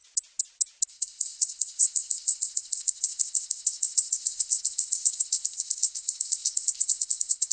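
Japanese bush katydid (Ducetia japonica) singing: a train of short, high-pitched ticks that speeds up steadily, from about four a second at first to nearly twice that by the end.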